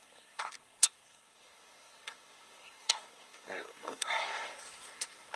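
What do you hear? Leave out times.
Small metal clicks and clinks of hand tools on steel brake line fittings as a replacement line is fitted at the front wheel, scattered and irregular.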